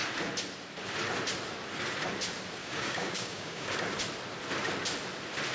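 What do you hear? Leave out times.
Tunatek TT11C wire mesh welding line running.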